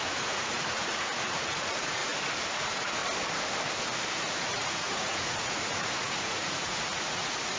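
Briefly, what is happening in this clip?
Loud, steady steam hissing from a narrow-gauge 0-4-0 steam locomotive as it moves off.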